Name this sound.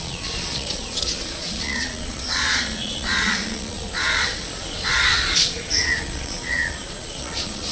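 crow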